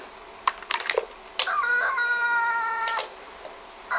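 A few light taps and scrapes of a dog's paw on a laptop about a second in, followed by a dog's long, high whine lasting about a second and a half.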